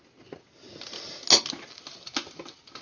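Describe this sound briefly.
Plastic RC truck body being handled and pressed down onto its chassis mounts: irregular rustles, taps and light clicks of the shell.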